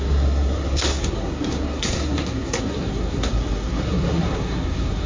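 A few sharp clicks and short rustles from small metal wire terminals and connectors being handled and fitted by hand; the loudest click comes about half a second in. A steady low background rumble runs underneath.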